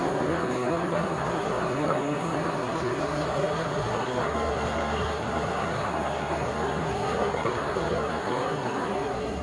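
Steady outdoor rumble of vehicle traffic, with a low engine hum underneath that shifts in pitch about halfway through and eases slightly near the end.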